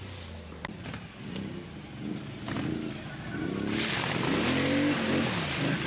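Quad ATV engine revving up and down as the machine drives through a muddy water hole. About three and a half seconds in it gets louder, and a hiss of tyres churning mud and water joins it.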